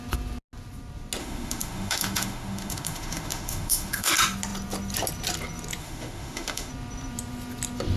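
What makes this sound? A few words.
hand tools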